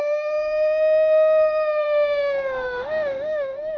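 A man imitating an ambulance siren with his voice: one long held wail that rises slightly and sinks back, then breaks into a quick wavering warble for the last second.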